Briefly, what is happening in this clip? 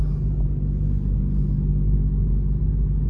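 Steady, deep engine rumble with a low hum, heard from inside a car parked on a car ferry as it gets under way.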